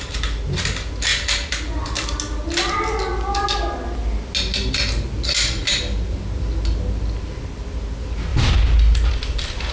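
Scattered sharp metallic clicks and taps from a short-track speed skate blade being fitted and clamped in a sharpening jig, with a brief scraping rustle about eight and a half seconds in.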